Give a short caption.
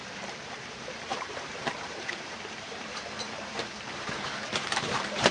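A hooked fish splashing and thrashing at the water's surface as it is brought to the landing net.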